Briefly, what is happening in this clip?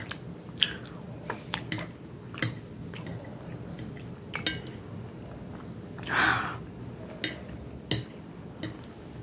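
Metal fork and knife clinking and scraping against a plate while cutting and picking up pasta and meatballs in tomato sauce, with close-up chewing between the clicks.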